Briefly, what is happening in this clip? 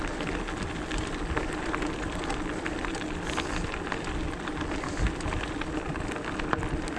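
Hardtail e-mountain bike riding a forest trail: continuous crackling tyre noise over the ground with a steady low hum.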